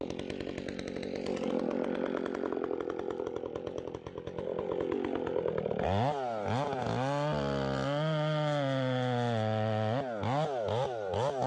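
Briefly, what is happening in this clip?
Two-stroke chainsaw with a square hand-filed chain cutting a face notch into a tree trunk, its engine pitch wavering up and down under load.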